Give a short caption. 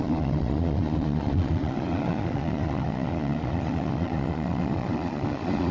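Ocean surf breaking on a sandy beach, with wind on the microphone.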